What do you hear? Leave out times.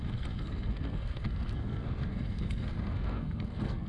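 Mountain bike riding fast down a leaf-covered dirt trail: wind buffeting the microphone, tyres rolling over dry leaves and dirt, and the bike rattling and knocking sharply over bumps and roots many times.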